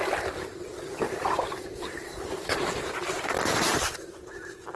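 Kayak paddle strokes: the blade dips and splashes in the lake water, with dripping and a few light knocks. The loudest splash comes a little before the end.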